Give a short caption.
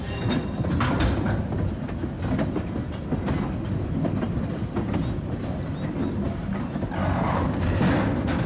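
A long string of empty railroad tank cars rolling slowly over yard track.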